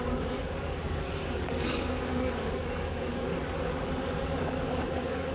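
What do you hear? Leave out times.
Honeybee colony humming steadily from an opened hive, the bees of the autumn cluster exposed on the frames between the boxes. A couple of faint clicks sound over the hum.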